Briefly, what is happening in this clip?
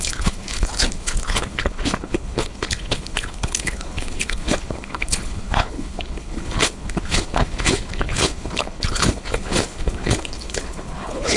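Close-miked chewing and crunching of mulhoe, Korean cold raw-fish soup with sliced pear, vegetables and somen noodles, many small crunches in a row.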